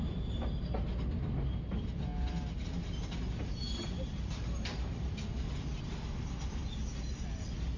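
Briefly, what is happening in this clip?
Railroad caboose rolling slowly on the track, its wheels giving a steady low rumble. Short high-pitched wheel squeals and a few clicks from the rails come through over it.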